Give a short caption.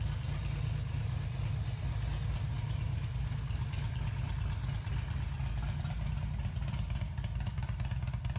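Harley-Davidson touring motorcycle's V-twin engine, fitted with an aftermarket muffler, idling steadily and loudly.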